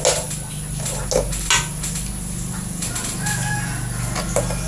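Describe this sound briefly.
Chess pieces clicking and tapping on a chess board.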